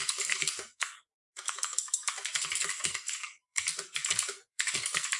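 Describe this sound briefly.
Fast typing on a Thunder TGK Holo 360 mechanical keyboard with clicky Otemu blue switches.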